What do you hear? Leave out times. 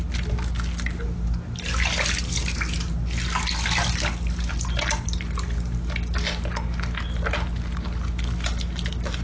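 Wet hands lathering a bar of cocoa butter soap.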